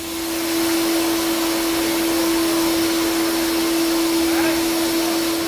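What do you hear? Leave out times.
Steam locomotive releasing steam: a long, steady hiss with one held tone.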